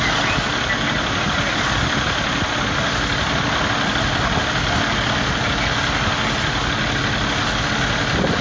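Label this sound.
fire truck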